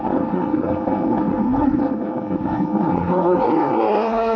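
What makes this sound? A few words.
race car engine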